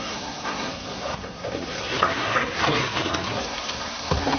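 Cooked penne and its boiling water poured from a pot into a colander in a stainless steel sink: a steady rush of water splashing and draining.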